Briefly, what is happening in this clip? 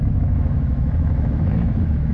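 Side-by-side UTV engine running steadily under the riders, heard from the cockpit.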